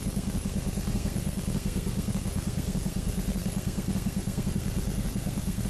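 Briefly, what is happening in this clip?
Playback noise from a blank stretch of videotape: a steady low buzz with hiss and a faint, steady high-pitched whine.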